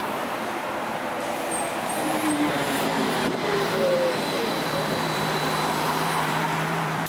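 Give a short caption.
Street traffic as a New Flyer E40LFR electric trolleybus comes up the road among passing cars.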